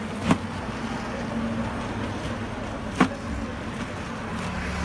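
Goods being packed by hand into a cardboard carton: two sharp knocks about 2.7 seconds apart, over steady background noise with a low hum.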